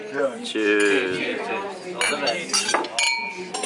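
Wine glasses clinking together in a toast, one clink ringing on with a steady tone about three seconds in, over the clatter of cutlery and dishes and the chatter of diners.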